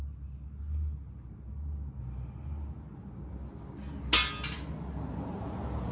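A single sharp metallic clink with a brief ring about four seconds in, over a low steady hum.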